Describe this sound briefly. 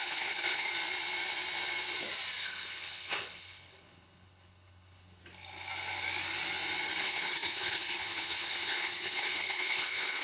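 High-pitched whine of a rotary handpiece spinning a slightly dull setting burr, drilling flush-setting seats for diamonds into a silver cuff.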